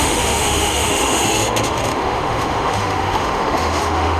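Steady rushing of a riffling river, with a few faint clicks about halfway through.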